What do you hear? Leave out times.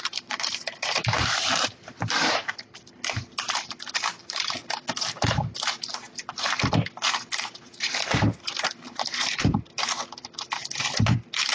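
Foil packs of NRL Elite trading cards being torn open and the cards handled: wrapper crinkling and card rustling.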